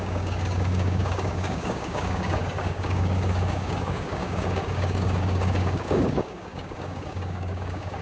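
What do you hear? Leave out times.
Kubota DC70 combine harvester's diesel engine and threshing machinery running steadily while cutting and threshing rice.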